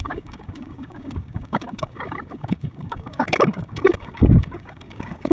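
Thin wicker rods creaking, rustling and clicking as they are bent and woven into the rim of a wicker piece, with a few louder knocks about three and four seconds in.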